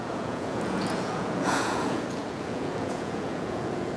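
Steady background hiss of location ambience, with a person's short, breathy exhale a little under two seconds in.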